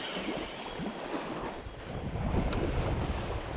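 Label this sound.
wind and waves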